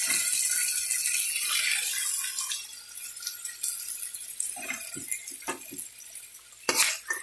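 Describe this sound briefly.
Mutton karahi sizzling hard in a non-stick wok as the masala fries dry in oil.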